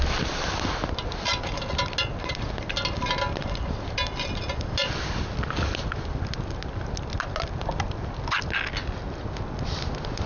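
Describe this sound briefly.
Campfire of charred logs crackling, with many sharp pops and snaps over a steady hiss.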